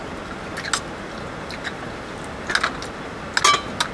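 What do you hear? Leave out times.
Metal spoons and a ladle clinking against steel plates and a cooking pot in scattered taps during a meal.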